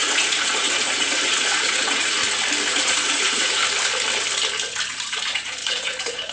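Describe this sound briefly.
Water running from a chrome wall-mounted bib tap: a few small clicks as the handle turns.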